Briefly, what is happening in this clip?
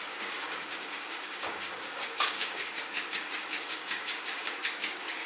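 Ground spice powder being sifted through a plastic sieve shaken by hand over a stainless-steel pan. It makes a steady, fast, fine rattling hiss.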